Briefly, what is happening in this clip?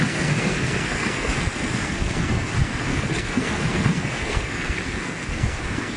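Sea waves washing and splashing against shoreline rocks in a steady noisy wash, with a low rumble of wind on the microphone that swells and eases.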